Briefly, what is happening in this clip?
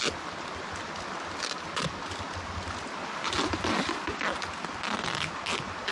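Duct tape being pulled off the roll in rasping strips while a plastic garbage bag crinkles, as a bag corner is taped around a tree trunk. A few short rips come early.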